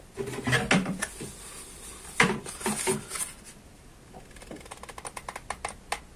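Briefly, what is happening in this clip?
Hands handling a plastic syringe fixed on a metal hand-stapler mechanism: light knocks and rustling at irregular moments.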